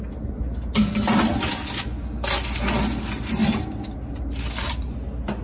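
Foil-lined metal baking tray sliding over a wire oven rack, scraping and rattling in three bursts, the second the longest.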